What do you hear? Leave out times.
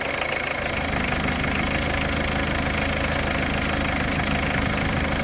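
Peugeot 205's 1.8-litre four-cylinder diesel engine idling shortly after a cold start, having stood unused for a while.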